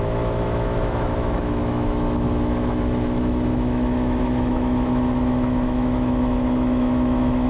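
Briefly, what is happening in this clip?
Yamaha XSR125's single-cylinder four-stroke engine running at steady cruising revs under way.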